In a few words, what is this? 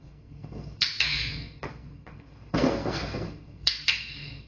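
clicker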